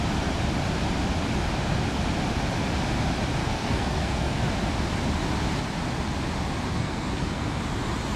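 Waterfall rushing steadily: the Traun river pouring over the rock steps of the Traunfall, a continuous even wash of water noise.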